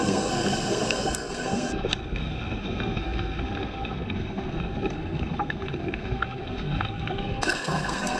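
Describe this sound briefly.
Underwater sound from a diving camera.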